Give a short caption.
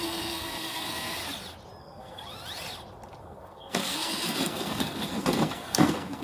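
The two stock brushed electric drive motors of a radio-controlled Peg Perego Power Wheels Jeep, wired in parallel on a Traxxas Summit speed controller, whine through their gearboxes as it drives.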